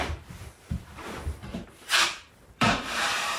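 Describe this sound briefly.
Drywall taping knife scraping joint compound around a metal mud pan and spreading it on drywall: a series of short scrapes.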